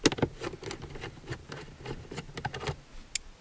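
Hand screwdriver backing a Phillips screw out of plastic centre-console trim: a run of small, irregular clicks and ticks.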